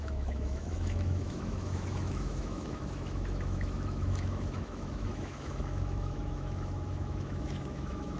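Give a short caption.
Motorboat engine running at a steady pace, its pitch shifting a few times, with heavy wind rumble on the microphone.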